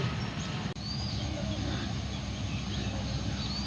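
Rural outdoor ambience: a steady low rumble with a few short, high bird chirps scattered through it, cutting out for an instant about a second in.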